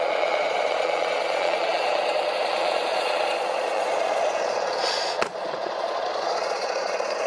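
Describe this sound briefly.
Scale-model RC Volvo wheel loader working: a steady whine from its electric motors and hydraulic pump, shifting a little in pitch as the arms and drive are worked, with rattling and scraping over gravel and rock.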